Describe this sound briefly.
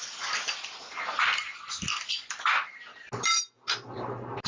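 Steel parts clinking and clanking as they are handled and set against a bench vise.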